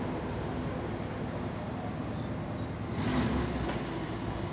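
Street ambience with steady traffic noise, and a louder rush of a passing vehicle a little over three seconds in.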